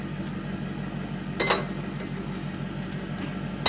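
Two sharp metallic clinks, about two seconds apart, as hot fluted brioche tins are set down on a wire cooling rack, over a steady low machine hum.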